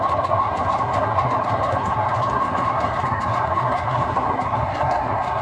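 Model diesel locomotive running along the layout track: a steady mechanical whirr with a fast ripple.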